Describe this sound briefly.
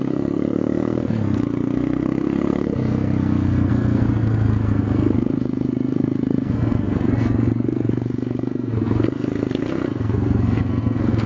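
125cc pit bike engine running under the rider, revving up and easing off several times as the bike rides over grass and pavement.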